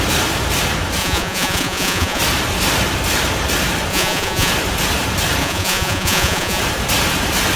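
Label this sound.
chimpanzee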